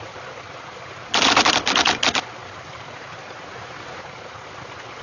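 Steady rush of a small waterfall splashing onto rocks. About a second in, a loud burst of rapid mechanical clicks lasts about a second. A single short click comes near the end, and then the water sound cuts off abruptly.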